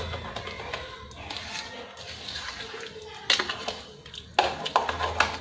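Steel spoon stirring a thick semolina-and-curd batter in a bowl, with a few sharp clinks of the spoon against the bowl in the second half.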